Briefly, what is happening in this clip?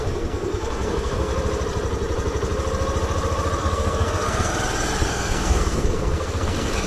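A motorcycle engine running steadily.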